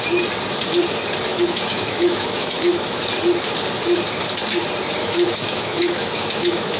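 Old Ruston Hornsby diesel engine running slowly with an even beat, about one and a half beats a second, over the steady whirring hiss of the belt-driven cotton painja machine it drives.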